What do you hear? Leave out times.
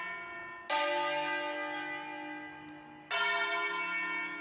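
Church bells in a campanile rung 'di stanga', swinging in full circle.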